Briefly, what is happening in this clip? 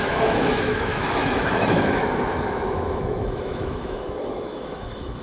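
Thameslink Class 700 electric multiple unit passing through at speed.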